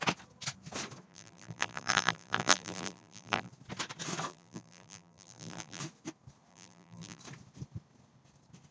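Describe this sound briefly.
Ratchet straps being handled and hung on a curtainsider trailer's side rails: metal hooks and ratchet buckles clinking and clattering in irregular bursts of knocks.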